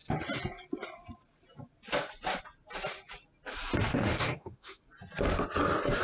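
Plastic cling wrap crinkling and rustling in irregular bursts as it is pulled and pressed over a plastic egg-carton seed tray. Near the end the cardboard cling-wrap box is handled, with a low bump.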